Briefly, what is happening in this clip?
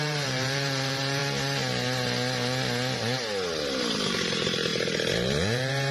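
Stihl MS 382 two-stroke chainsaw making felling cuts in a mahogany trunk. The engine runs at high revs and its pitch dips and climbs back several times as the chain bites into the wood and is eased off.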